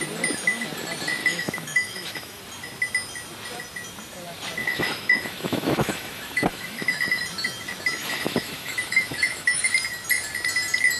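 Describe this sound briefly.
Livestock bells tinkling continually among a group of goats at a pasture fence.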